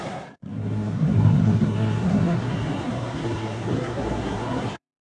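Street traffic: a steady hiss, then after a short break a vehicle engine's steady low hum, cut off suddenly near the end.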